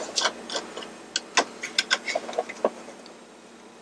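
Screwdriver clicking and scraping in a rusted, stripped screw in the base of a Mr. Christmas merry-go-round: irregular small clicks, growing sparser toward the end.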